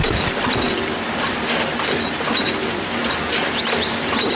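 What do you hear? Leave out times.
Toy fishing game's gear mechanism running.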